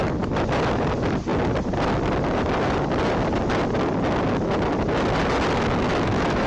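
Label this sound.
wind noise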